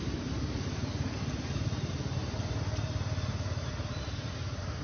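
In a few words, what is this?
background rumble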